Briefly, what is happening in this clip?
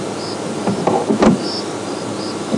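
Crickets chirping at night.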